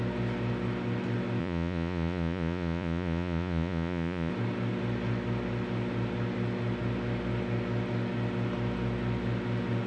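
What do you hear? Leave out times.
Microwave oven running.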